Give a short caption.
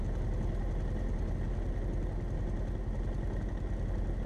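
Cessna 172N's four-cylinder Lycoming engine and propeller idling steadily, heard from inside the cockpit.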